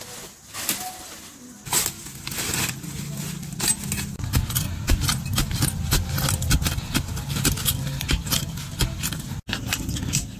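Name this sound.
clicks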